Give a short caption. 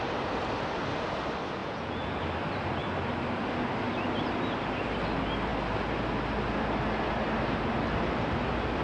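Steady rushing of flowing water, like a mountain river in a gorge.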